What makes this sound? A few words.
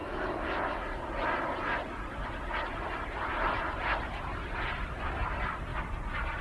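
jet engine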